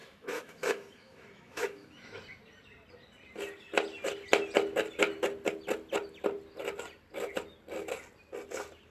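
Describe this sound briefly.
Knife chopping red onion on a wooden board.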